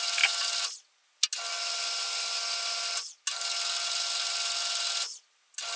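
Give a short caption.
Small Rivett lathe switched on and off in a run of short threading passes on a fine 0.6 mm pitch metric thread.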